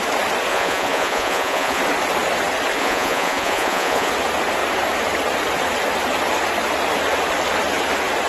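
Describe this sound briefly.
Steady rush of running water, like a stream, laid under the meditation as an even background ambience with no breaks.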